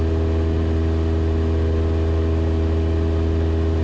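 Cessna 172 Skyhawk's engine and propeller droning steadily in level cruise, an even low hum with several steady tones above it.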